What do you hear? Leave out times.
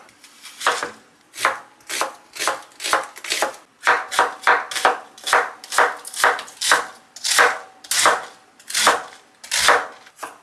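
Crackling plastic film peeled off an instant-rice tray.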